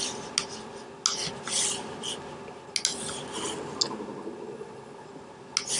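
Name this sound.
computer mouse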